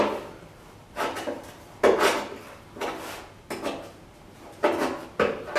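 The folded edge of a car door skin being pulled and pried up with a hand tool: a series of short metal scraping and creaking sounds, about one a second.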